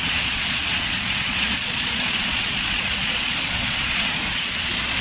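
Many vertical jets of a fountain splashing down into stone basins: a steady hiss of falling water that never lets up.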